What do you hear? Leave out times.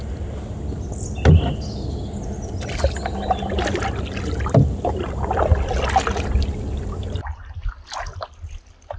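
River water splashing and rushing around a canoe with paddle strokes in the water, loud and busy for a little over half the time. After a sudden cut it goes much quieter.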